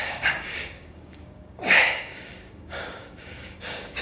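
A man breathing hard through push-ups: sharp, noisy exhales and gasps about once a second, the loudest about two seconds in, as he is winded near the end of a long set.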